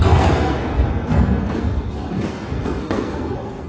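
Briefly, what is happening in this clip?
Squash rally.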